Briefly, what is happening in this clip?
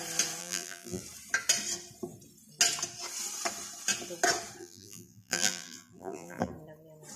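A metal spoon clanking and scraping against a stainless steel pot while goat meat and vegetables are stirred and mixed in it. The strokes are repeated and irregular, each with a short metallic ring.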